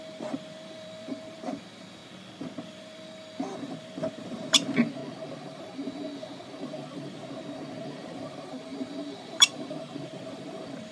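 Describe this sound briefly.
Ultimaker 2 3D printer running mid-print, its stepper motors giving a steady whine over an uneven low buzz as the print head moves. Six sharp clicks come at irregular moments from the front-panel control knob being pressed to move through the menu.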